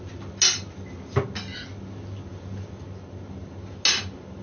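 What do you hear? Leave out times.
Metal spoon clinking and scraping against a ceramic plate while eating: three sharp clinks.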